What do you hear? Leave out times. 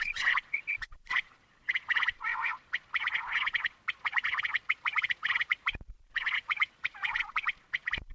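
Common quail calls played as a hunting lure.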